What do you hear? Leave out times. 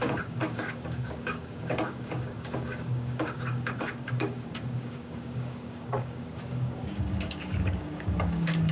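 Kitchen work sounds: scattered clicks, taps and scrapes of utensils and cookware being handled, over a steady low hum.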